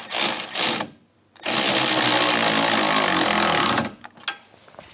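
Power tool running flanged M8 nuts down onto the spring cup studs: a couple of short bursts in the first second, then one steady run of about two and a half seconds, with a sharp click near the end.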